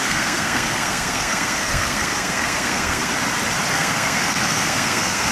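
Shallow stream rushing over flat rock rapids: a steady hiss of running water.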